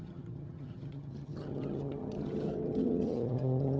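Ford Ranger Raptor's twin-turbo V6 under full throttle in Baja mode, which opens up the exhaust. It is eased off at first, then from about one and a half seconds in it pulls hard, its pitch rising steadily as the truck accelerates.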